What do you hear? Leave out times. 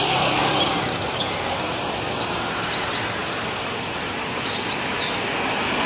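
Street traffic noise with one road vehicle passing close by.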